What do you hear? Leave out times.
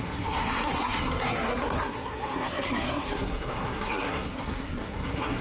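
Mountain bike running down a rough trail: tyres rolling over dirt and rock, with the bike's chain and frame rattling and knocking, and wind rumbling on the microphone.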